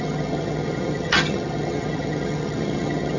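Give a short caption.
Steady electrical hum.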